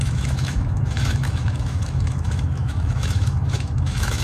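Plastic snack wrapper crinkling and tearing as it is pulled open by hand, in a few short bursts over a steady low rumble.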